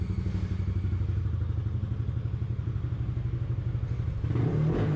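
Yamaha NMAX scooter's bored-up 210cc single-cylinder engine idling with an even beat. About four seconds in it is revved with a few throttle blips, testing the freshly installed JVT CVT pulley set.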